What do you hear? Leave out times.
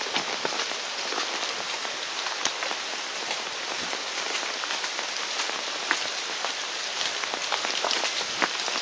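Rain pattering: a steady hiss with many scattered, irregular sharp taps.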